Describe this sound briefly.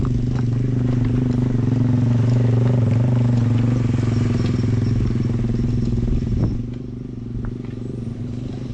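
Motor vehicle engine running steadily, with scattered rattling clicks.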